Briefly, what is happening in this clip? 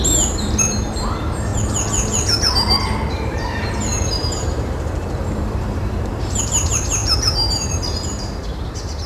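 Birds singing.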